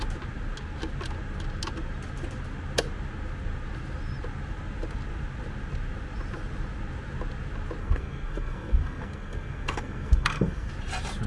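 A screwdriver driving screws into the plastic housing of a portable suction aspirator, with scattered small clicks and taps, over a steady low rumble.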